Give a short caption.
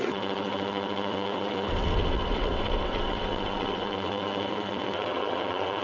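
Metal lathe running steadily with its chuck spinning, a steady motor hum.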